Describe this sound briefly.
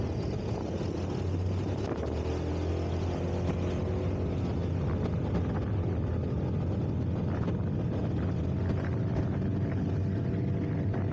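Loud, steady wind rumble on the microphone, with a faint wavering hum underneath.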